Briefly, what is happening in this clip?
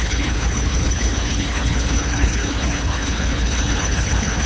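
Diesel locomotive engine idling while the train stands. It gives a steady, fast low throb with a constant hum and a thin high whine over it.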